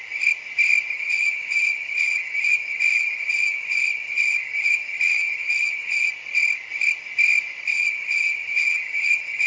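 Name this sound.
cricket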